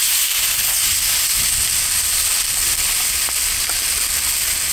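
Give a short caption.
Sausages sizzling in a frying pan over a campfire.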